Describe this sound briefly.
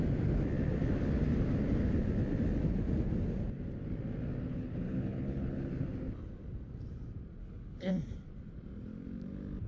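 Yamaha automatic scooter engine running on the move, with heavy wind rush on the helmet microphone.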